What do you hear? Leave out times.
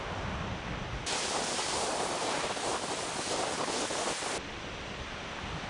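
Waves breaking and washing up a sandy beach, with wind buffeting the microphone in a low rumble.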